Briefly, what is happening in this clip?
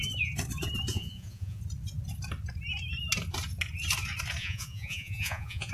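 Young albino ringneck dove (puter) giving wavering high-pitched begging squeals in several short bouts, with wing flaps and sharp rustling clicks as it is held to be hand-fed, over a steady low hum.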